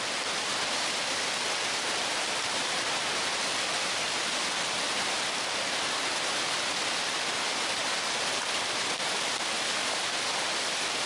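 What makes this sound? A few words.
river rapids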